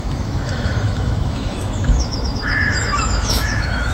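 Birds calling over a steady low rumble. About two seconds in, after a brief thump, one bird gives a fast run of short, high, repeated notes while another gives a harsher, lower call.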